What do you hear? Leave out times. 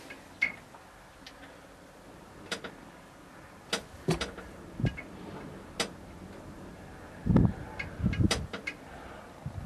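Irregular clicks and a few dull knocks from the camera being handled and panned, scattered over a quiet outdoor background.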